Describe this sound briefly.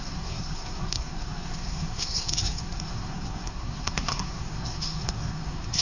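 Close-up eating of Popeyes spicy fried chicken: irregular crunches and crackles of the crisp breading as it is chewed and pulled apart.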